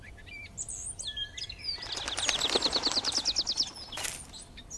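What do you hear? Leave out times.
Birds chirping.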